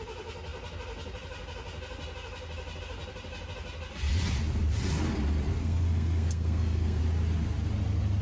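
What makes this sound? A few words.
car engine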